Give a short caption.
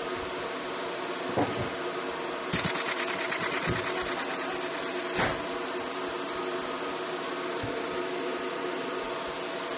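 Laser engraving machine running with a steady hum, with stretches of fine high hiss while the laser engraves a dog-tag outline into a metal sheet, and a couple of sharp knocks.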